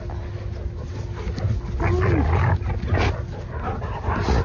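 Great Danes and a golden retriever at rough play: a short playful growl rising and falling in pitch about two seconds in, then a single sharp sound about a second later.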